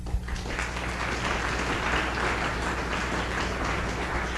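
Audience applauding, breaking out a fraction of a second in and keeping up a dense patter of many hands clapping.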